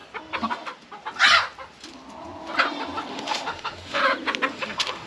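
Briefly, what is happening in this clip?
Chickens and turkeys clucking.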